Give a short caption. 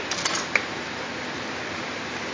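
Irregular knocks and clicks of knives cutting raw chicken on a wooden chopping block, over a steady background hiss.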